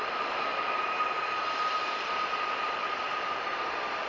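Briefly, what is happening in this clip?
Embraer E175's twin General Electric CF34-8E turbofans running at low taxi power: a steady, high whine over an even jet rush.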